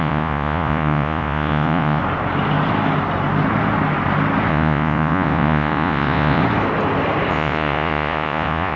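Vehicle engine running steadily, its low hum fading about six and a half seconds in, over a steady rushing outdoor noise.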